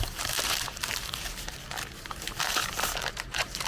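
Grey plastic mailer bag crinkling and rustling in irregular bursts as hands pull it open.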